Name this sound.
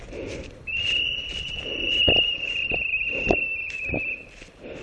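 footsteps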